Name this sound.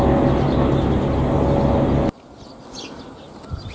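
engine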